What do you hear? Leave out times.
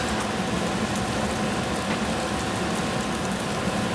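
Food sizzling as it fries in a pan.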